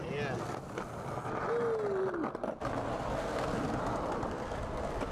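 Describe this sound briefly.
Skateboard wheels rolling over a concrete sidewalk in a steady rough rumble, broken by sharp clacks of the board popping and landing.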